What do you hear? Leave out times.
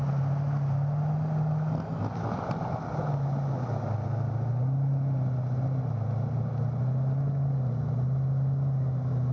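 Off-road 4x4 racing engine running hard at high, nearly steady revs.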